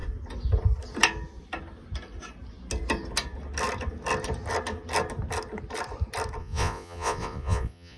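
Ratcheting combination wrench clicking in quick, irregular runs, working the bolts of a baler piston's new fiber slide rail. The clicking stops about seven and a half seconds in.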